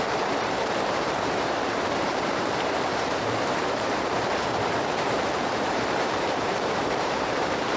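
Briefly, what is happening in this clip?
Steady rain sound: an even, unbroken hiss with no drops or gusts standing out.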